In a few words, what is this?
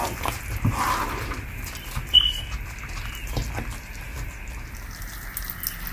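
sizzling food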